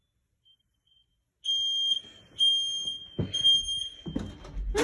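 Home smoke alarm starting up about one and a half seconds in, beeping with a shrill, high tone. Thumps of a child getting down from a bed follow, and near the end a loud yell or scream breaks in over the alarm.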